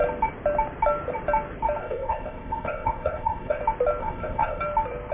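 Livestock bells on a grazing herd, clinking irregularly at several different pitches, a few strikes a second.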